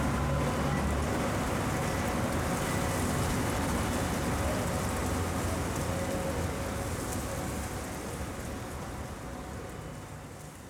Rotterdam City Hall, Westminster chimes and strikes 4pm (depsite being 2pm)
9 January 2008